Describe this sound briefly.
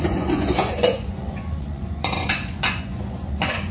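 Stainless-steel kitchen vessels clinking and knocking as they are handled and set down on a granite countertop, a scatter of separate knocks over a steady low hum.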